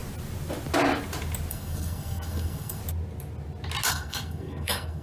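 A few sharp clicks over a low hum: the loudest about a second in, two more at about four and five seconds. Among them is the ceiling pull-cord isolator switch clicking as its cord is pulled to cut the power to the electric shower.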